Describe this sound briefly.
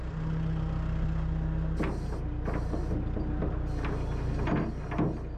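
Hino rollback tow truck's diesel engine and bed hydraulics running steadily.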